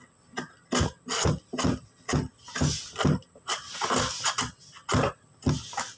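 A hand-held metal shredder scraping strips from a peeled young green papaya, in repeated strokes about twice a second, with a couple of longer drawn-out scrapes near the middle.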